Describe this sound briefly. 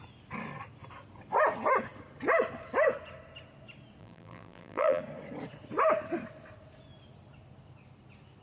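A dog barking in play while wrestling with another dog.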